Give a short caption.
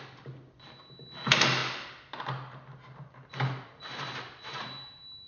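Cordless drill-driver running in several bursts, driving fasteners into a plastic scooter battery box.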